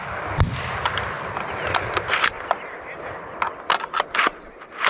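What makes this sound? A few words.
shotgun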